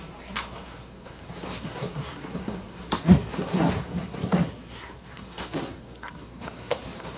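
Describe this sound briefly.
Miniature pinscher puppies eating soft food from a dish.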